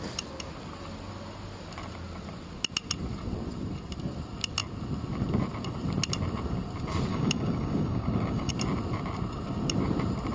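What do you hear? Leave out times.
Bicycle riding along a city street, heard from a handlebar-mounted camera: steady wind and road rumble with scattered sharp clicks and rattles at irregular times.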